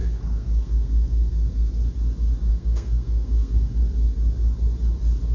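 Steady, fluttering low rumble with a single sharp click about three seconds in.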